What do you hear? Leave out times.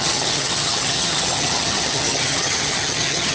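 Water from a small decorative waterfall splashing over artificial stones, a steady rush of falling water.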